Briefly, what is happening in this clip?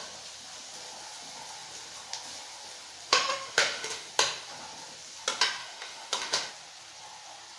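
Sliced onions and garlic sautéing in oil in a non-stick wok with a faint steady sizzle, while a metal spoon scrapes and clicks against the pan in irregular spells of stirring.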